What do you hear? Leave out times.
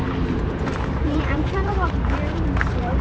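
Indistinct high-pitched talking that comes and goes, over scattered short crunches of footsteps on a dirt-and-rock trail and a steady low rumble.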